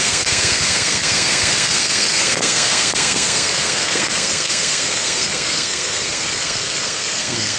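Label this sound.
glass bottles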